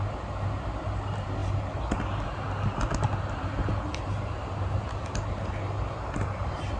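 Computer keyboard typing: irregular, scattered keystroke clicks over a steady low hum.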